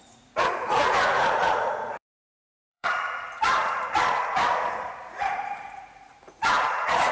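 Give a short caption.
Dogs barking and yipping in loud sharp bursts, each bark ringing on in a hard, tiled room.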